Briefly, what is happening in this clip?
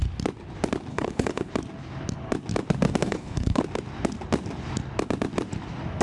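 Aerial fireworks going off in a rapid, unbroken barrage.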